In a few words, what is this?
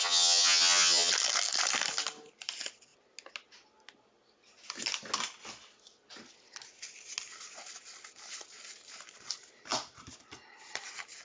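card pack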